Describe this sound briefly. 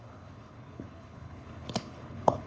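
Plastic school-glue bottle squeezed with its nozzle pointing down, giving a string of short, irregular wet pops and clicks as glue and air spurt out.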